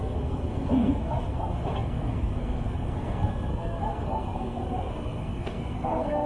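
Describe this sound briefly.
A steady low rumble, with indistinct voices over it now and then.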